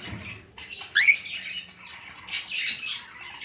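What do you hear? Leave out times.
Lutino cockatiels in a cage chirping and calling, with short high calls one after another and some wing flapping.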